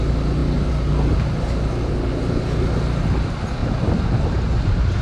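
Small motorcycle engine running while riding along, with steady road and wind noise on the microphone.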